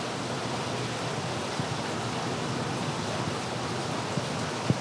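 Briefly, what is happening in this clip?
Steady hiss of rain and wet street ambience with a low steady hum running under it, shifting abruptly in level a few times.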